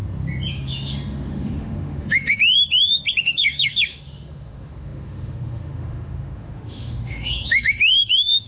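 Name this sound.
thrush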